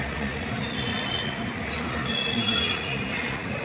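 Steady rumbling noise with a low hum, and faint high whines that come and go.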